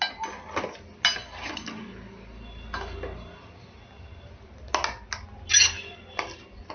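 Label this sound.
spoon and pot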